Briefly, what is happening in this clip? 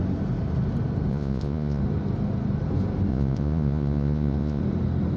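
Engine drone and road noise heard from inside a vehicle cruising at highway speed: a steady low hum over a continuous rush of tyre and wind noise.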